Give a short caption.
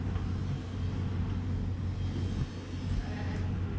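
A steady low mechanical hum and rumble, like a running engine or machinery, under general background noise.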